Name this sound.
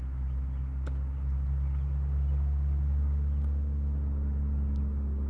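softball glove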